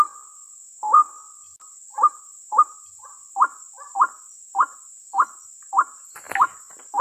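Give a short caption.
White-breasted waterhen calls.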